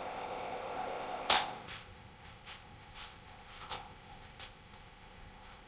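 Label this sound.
handling noise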